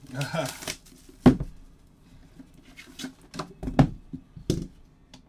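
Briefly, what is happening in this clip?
Cardboard trading-card hobby box being unsealed and opened by hand.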